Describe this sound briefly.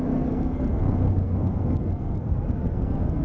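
KTM 950 Adventure's V-twin engine running on the move, heard from the rider's seat, its pitch rising and falling in steps as the throttle and gears change, over a steady rumble of tyres on a dirt track.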